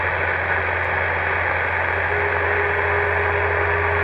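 Magnum CB radio receiving an open channel with no voice: steady static hiss over a constant low hum. A thin steady tone joins about halfway through.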